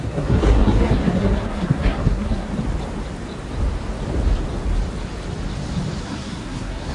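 Simulated rainstorm: a steady hiss of falling water with a deep low rumble, loudest about half a second in.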